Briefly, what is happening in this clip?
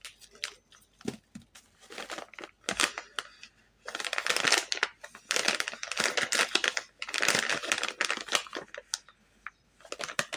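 Candy packaging handled by hands.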